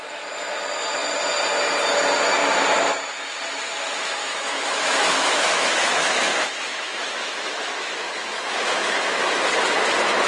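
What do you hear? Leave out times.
A CSX diesel freight locomotive passing close with its engine running.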